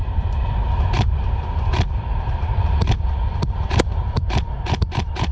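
Airsoft guns firing: sharp single cracks at irregular intervals, coming in a quicker run of shots about two-thirds of the way through, over a steady low rumble.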